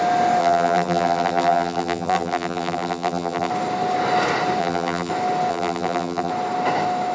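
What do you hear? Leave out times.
Kintetsu 9200 series electric train with field chopper control running between stations, heard from inside the car.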